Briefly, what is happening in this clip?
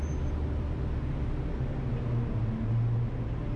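Busy city traffic heard from a moving car: steady engine and tyre rumble.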